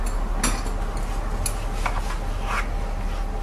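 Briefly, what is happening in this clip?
Wooden spoon scraping and knocking against a glass baking dish as a thick cheese pudding batter is smoothed level, in irregular strokes, over a steady low hum.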